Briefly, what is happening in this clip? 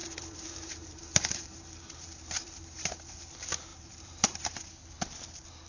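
Sharp knocks of a sparring stick and a Calimacil foam mace clashing and landing blows, about eight at irregular intervals.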